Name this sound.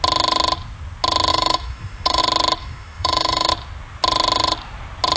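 crossing bell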